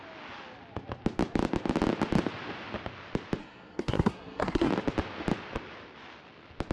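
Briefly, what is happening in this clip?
Fireworks display.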